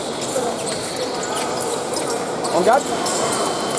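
Busy sports-hall ambience: background voices and fencers' footwork on the metal pistes, with a quick rising shoe squeak about three quarters of the way through.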